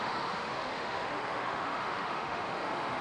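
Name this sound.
jet engine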